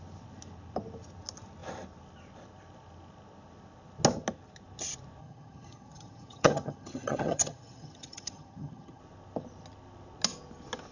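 Small hand tools clinking and tapping against a steel alternator rotor on a workbench: scattered sharp metallic clicks and knocks, the loudest two about halfway through.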